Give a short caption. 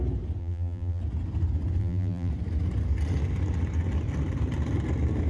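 Dirt modified race car engine running loud and steady, with most of the sound in the low rumble.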